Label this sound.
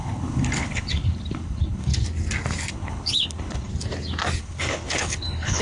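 cow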